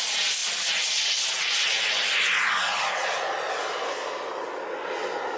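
Radio-controlled model jet's engine whining hard on take-off and climb-out. Its pitch drops as it passes, then fades slightly as it climbs away.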